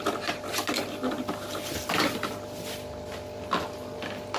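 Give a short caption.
Small plastic toy kitchen pieces being handled, a string of light, irregular clicks, taps and knocks as they are set down and moved about.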